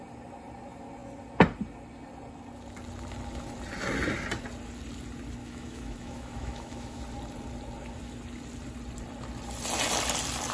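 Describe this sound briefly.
Pot of beans and water boiling on a gas stove, with a few knocks of metal cookware.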